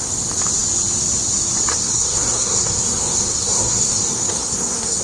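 Steady chorus of insects outdoors, a continuous high-pitched shrill drone that does not change.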